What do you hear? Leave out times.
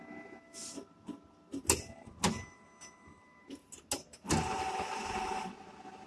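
NCR ATM's cash-deposit module processing inserted banknotes, the sign that the notes are being counted and recognised.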